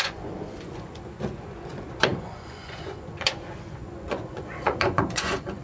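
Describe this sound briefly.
Wooden cabinet shelf pieces being handled and worked loose by hand: a drawn-out scrape of wood rubbing on wood.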